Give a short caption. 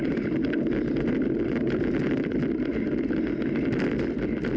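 Mountain bike ridden at speed over a trail: steady rolling and wind noise on the microphone, with frequent small clicks and rattles.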